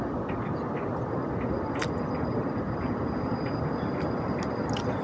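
Steady street background noise, a low hum of passing traffic, with a few faint clicks and a thin, high, steady tone that starts about a second in.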